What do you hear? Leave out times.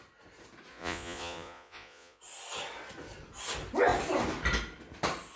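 Strikes landing on a heavy bag hung from a steel freestanding stand.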